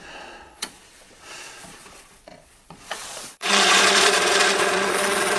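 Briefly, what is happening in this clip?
Benchtop drill press running and boring into laminated plywood discs: a steady motor hum under the rasping of the bit cutting wood.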